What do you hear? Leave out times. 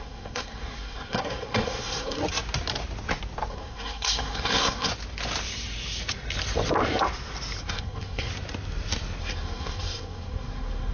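Patterned paper being handled and cut on a paper trimmer with a sliding blade: a series of short scraping swipes and paper rustles, with a few sharp clicks.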